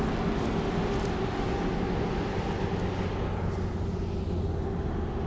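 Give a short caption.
Combine harvester, a New Holland with a MacDon header, running steadily at close range.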